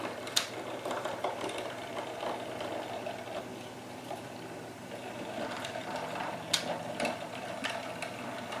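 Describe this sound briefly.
OO gauge model diesel shunter and a train of tank wagons running slowly along the track: a faint, steady motor whir and wheel rumble with a few sharp clicks from the wheels on the rails and points.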